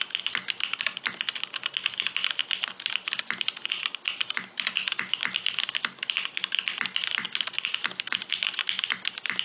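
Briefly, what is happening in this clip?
Fast, continuous typing on a TGR Jane V2 mechanical keyboard built with lubed vintage Cherry MX Black linear switches on a carbon-fibre plate with no case foam, under CRP R4 keycaps. The keystrokes come thick and steady.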